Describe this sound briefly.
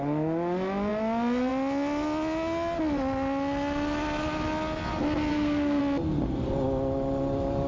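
Kawasaki Z900's inline-four engine, through a loud aftermarket exhaust, accelerating hard.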